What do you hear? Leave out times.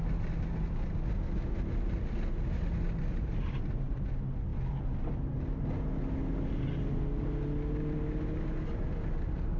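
Heard from inside the cabin, a 2020 Honda Civic Si's turbocharged 1.5-litre four-cylinder, fitted with a 27Won W2 upgrade turbo, is pulling hard on track. Its note climbs slowly several times and falls back between climbs, over steady road and wind noise.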